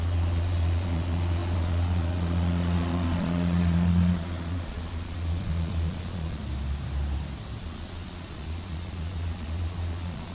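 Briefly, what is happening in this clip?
A 2 HP twin-piston air compressor running steadily, with a high hiss of air, while it fills the pneumatic foam tank with air.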